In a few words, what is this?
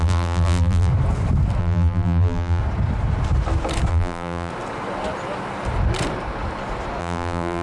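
wind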